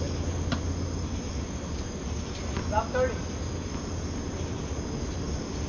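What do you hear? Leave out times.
Steady high-pitched chorus of crickets and other night insects, with a low steady hum beneath.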